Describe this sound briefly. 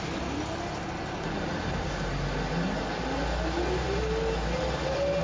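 Wright-bodied Volvo single-deck bus heard from inside the passenger saloon while driving: a steady low engine and road drone with scattered knocks and rattles from the fittings, where the left-side seats and floor are loose and moving.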